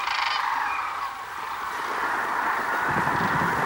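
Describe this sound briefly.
A large flock of sandhill cranes calling: a dense chorus of rolling calls.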